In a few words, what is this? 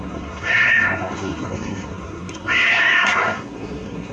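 cat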